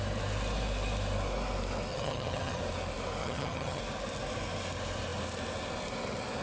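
Handheld butane canister blowtorch burning with a steady, loud hiss as its flame plays on a beef marrow bone, then shut off near the end.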